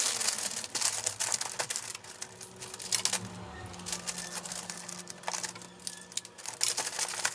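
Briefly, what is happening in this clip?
Wrapping paper crinkling and rustling in dense, irregular crackles as it is folded and pressed around a gift box, with a few short pauses.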